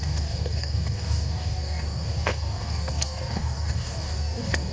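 Steady high-pitched insect chorus over a low steady rumble, with three short sharp clicks in the second half.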